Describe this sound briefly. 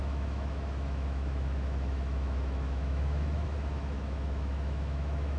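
Steady low drone of a single-engine propeller plane heard inside the cockpit.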